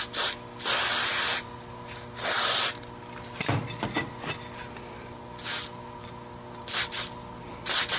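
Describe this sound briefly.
An aerosol can of dry film lubricant sprayed in a series of short hisses onto the springs and cam arms of a CVT drive clutch.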